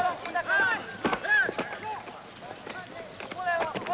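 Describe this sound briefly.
Several men give short shouts and calls while climbing an obstacle course, mixed with scattered thumps and knocks of boots and hands on the wooden and metal obstacles.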